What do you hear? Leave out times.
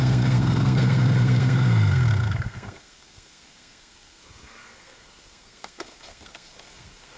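Snowmobile engine coming in from a distance and growing loud as the sled nears, its pitch rising and falling with the throttle.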